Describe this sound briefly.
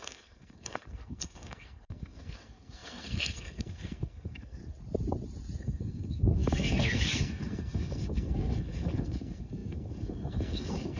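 Footsteps crunching through dry leaf litter with scattered light rustles.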